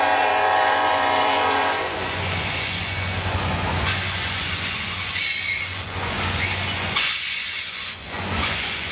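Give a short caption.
A long freight train of coal hopper cars rolling by, with steady wheel rumble, clickety-clack over rail joints, and sharp metallic clanks and squeals now and then.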